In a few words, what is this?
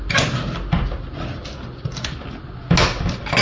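plastic toy pieces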